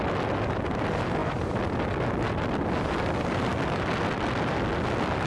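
Strong wind buffeting the microphone aboard a boat out on open lake water: a loud, steady rushing noise.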